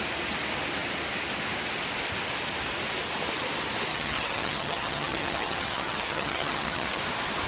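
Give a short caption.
Steady rush of a waterfall, a gentle cascade down a mossy rock face splashing into a shallow pool.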